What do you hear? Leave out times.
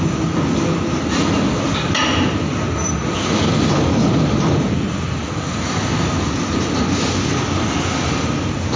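Freight train of steel covered wagons (BOXNHL) rolling past close by: a continuous rumble of wheels on rail.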